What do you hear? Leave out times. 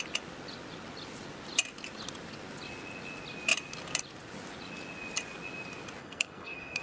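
Scattered metallic clicks and clinks of hand tools and parts as a motorcycle's gear shift lever is refitted.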